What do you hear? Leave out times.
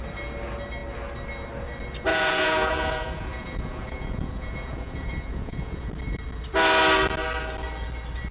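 Two Canadian Pacific GE AC4400CW diesel locomotives running light, their engines rumbling louder as they approach and pass.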